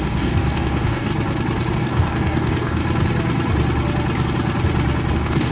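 Small outboard motor on an inflatable boat idling steadily, a low even rumble.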